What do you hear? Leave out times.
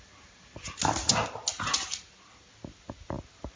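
Dog at play with a cat.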